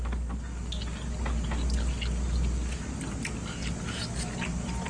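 A person chewing and biting spicy chicken feet, with many short, irregular wet smacks and clicks.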